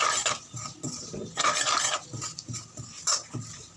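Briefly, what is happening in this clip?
Metal spoon stirring and scraping moong dal in a metal kadai.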